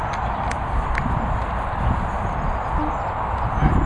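Footsteps on grass and handling knocks from a hand-held phone being carried while walking, irregular soft thuds over a steady low rumble, the loudest thud near the end.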